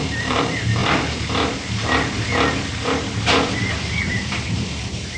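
Hydraulic tipping bed of an electric loader rickshaw coming down: a steady low hum with a squeaky groan repeating about twice a second.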